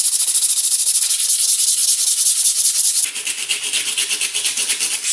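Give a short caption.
Sandpaper rubbed by hand, fast and back and forth, over the steel of a rusty axe head, heard in a run of short clips.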